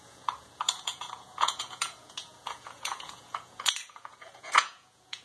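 Hard plastic clicks and knocks as small switch and socket modules are worked out of a PVC end cap and handled on a tile floor: many short, sharp clicks, the loudest about three and a half and four and a half seconds in.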